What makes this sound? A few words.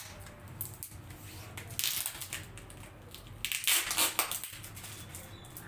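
packing tape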